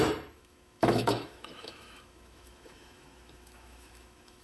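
A ball-peen hammer strikes a punch sharply, driving the cross pin out of a Marlin Model 60 .22 rifle's bolt, with a metallic ring. A second sharp metal impact follows about a second later, then a few light clinks of small parts.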